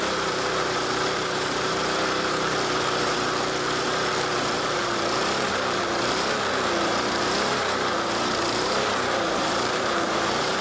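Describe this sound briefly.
Briggs & Stratton 3.75 HP single-cylinder four-stroke lawnmower engine running on straight paint thinner at a steady speed.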